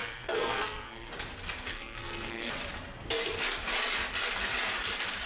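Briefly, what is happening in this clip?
Bowls and decorating tools being handled on a kitchen counter while cupcakes are decorated.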